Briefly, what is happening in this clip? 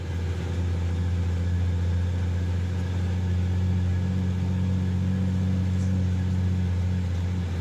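Mack CH truck's diesel engine heard from inside the cab, running steadily under load.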